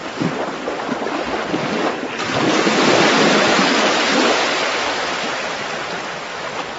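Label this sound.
ocean waves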